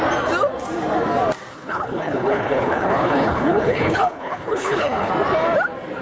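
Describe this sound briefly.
Spectators chattering in a large, echoing gymnasium during a basketball game. A few brief rising squeaks come from sneakers on the hardwood court.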